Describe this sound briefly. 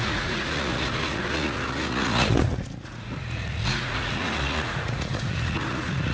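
Dirt bike engine running on a woodland trail, the revs rising and falling as the rider works the throttle, with scraping and clattering from the ride.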